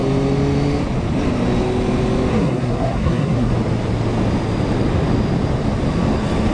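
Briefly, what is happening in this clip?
Yamaha MT-09's inline three-cylinder engine pulling on the road, its revs rising and falling through several gear changes. The engine is held below about 6000 rpm while the nearly new bike is run in. A steady rush of wind on the microphone runs under it.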